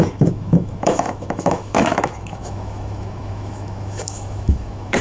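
Small plastic Littlest Pet Shop figurines handled and set down on a tabletop, a run of light clicks and taps that stops about halfway through.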